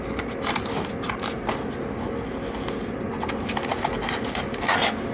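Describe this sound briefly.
Small scattered clicks and taps as Mitee-Bite eccentric hex clamps are handled and lifted out of a foam-lined case.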